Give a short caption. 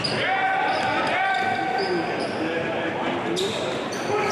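Basketball dribbled on a hardwood court in a large gym, with sharp bounces among players and spectators calling out.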